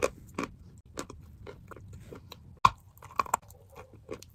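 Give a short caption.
Close-up crunching and chewing of a chunk of chalk coated in grey paste: irregular sharp crunches between quieter chewing.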